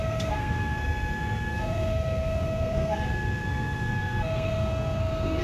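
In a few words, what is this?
level crossing alarm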